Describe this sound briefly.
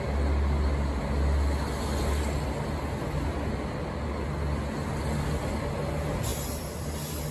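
KiHa 261 series diesel train pulling out and rolling past.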